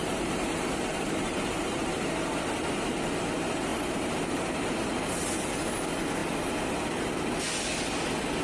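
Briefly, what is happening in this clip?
Gypsum board production line running: multi-deck roller conveyors and their electric drive motors make a steady, dense mechanical rumble and hum.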